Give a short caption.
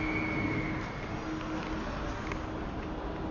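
Steady shopping-mall background noise while riding an escalator: a low rumble with a faint hum that comes and goes, from the escalator machinery and the building's air handling.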